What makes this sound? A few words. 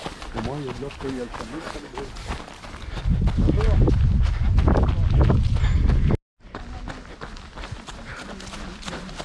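footsteps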